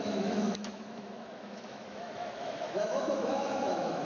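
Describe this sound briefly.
Voices of onlookers chattering in a large echoing hall.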